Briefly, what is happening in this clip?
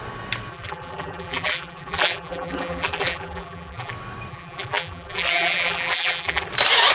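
Cordless drill with a 1/8-inch bit run in three short bursts, its motor pitch rising and falling each time, with a few sharp clicks between the runs.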